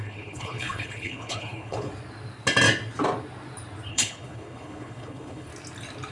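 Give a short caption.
Wooden spatula stirring thick kidney-bean curry in a non-stick kadai, with a few knocks against the pan.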